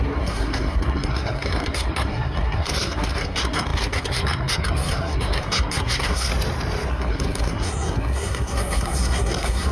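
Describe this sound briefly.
Scissors cutting out a shape from paper: many small irregular snips with paper rustling, over a low steady hum.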